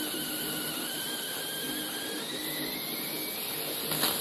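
Oxyhydrogen torch burning as a steady jet: a hiss with a wavering high whistle that drifts up and down in pitch. A short click comes near the end.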